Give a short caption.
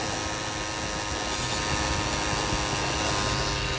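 Small gas engine of a motorized bicycle running under throttle.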